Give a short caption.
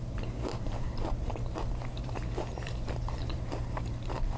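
Close-up chewing of crunchy baked clay from a Mexican clay pot treat.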